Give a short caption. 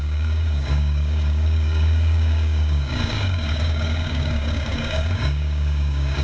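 2006 Yamaha YZ250F's 250 cc four-stroke single-cylinder engine running hard under throttle, its revs repeatedly dropping off and climbing back up as the throttle is closed and opened again.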